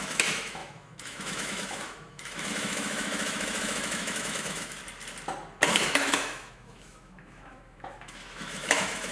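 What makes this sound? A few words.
sewing machine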